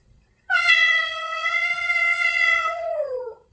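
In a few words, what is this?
cat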